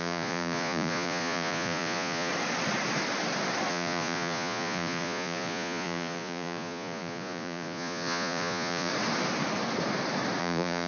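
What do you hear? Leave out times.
Ocean surf breaking and washing up the beach in a continuous rushing wash.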